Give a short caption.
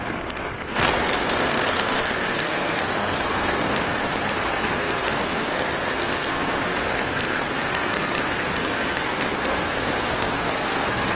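Model airplane's motor and propeller running steadily with heavy wind rush, heard through a keyring camera mounted on the plane in flight.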